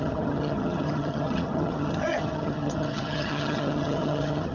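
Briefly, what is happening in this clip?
Wind buffeting the microphone over the rush of waves around a small open boat on a choppy sea.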